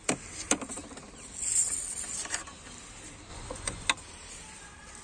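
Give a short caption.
Plastic reservoir cap being handled and pressed onto its plastic filler neck: a few sharp plastic clicks.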